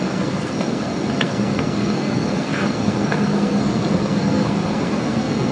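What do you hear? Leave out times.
Room tone: a steady low hum and hiss, with a few faint scattered clicks.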